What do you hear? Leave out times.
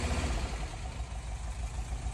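Air-cooled flat-four engine of a 1978 Volkswagen bay-window bus running at idle, heard from beside the rear tailpipe.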